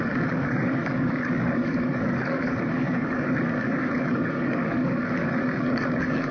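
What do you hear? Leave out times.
Steady running noise of a moving vehicle, with a constant low hum and wind on the microphone.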